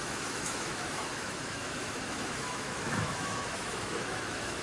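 Steady, even din of a distribution warehouse: roller conveyors and machinery running. It drops away sharply shortly before the end.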